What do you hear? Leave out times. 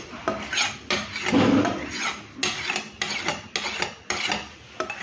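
Kitchen knife being sharpened on a flat sharpening stone.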